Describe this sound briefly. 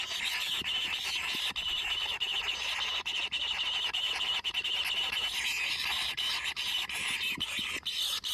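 White-throated kingfisher nestlings begging for food, a continuous high, rasping chorus of rapid notes.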